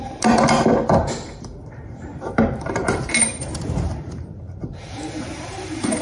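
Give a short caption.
Metal clinks and clanks of a Knipex smooth-jawed pliers wrench against the faucet's mounting nut and fittings under a sink.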